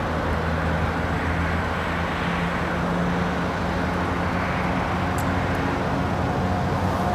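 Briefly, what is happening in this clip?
Steady street traffic noise from passing vehicles.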